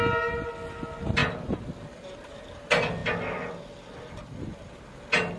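A locomotive horn sounds a steady held chord that stops about a second in, followed by three sharp knocks with a ringing tail, spaced a second or two apart.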